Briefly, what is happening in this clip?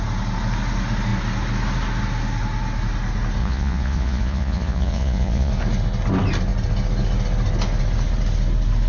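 Ford F-250's 390 cubic inch V8 idling steadily.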